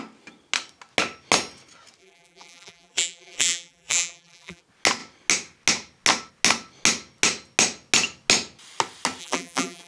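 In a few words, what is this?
hammer on anvil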